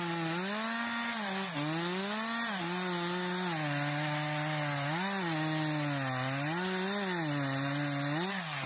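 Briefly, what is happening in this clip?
Stihl MS 361 two-stroke chainsaw cutting through wood at high revs.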